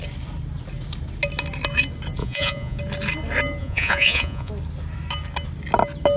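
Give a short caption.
Cookware clinking.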